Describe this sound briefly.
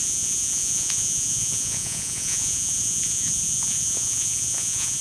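Rainforest insects droning steadily at a high pitch.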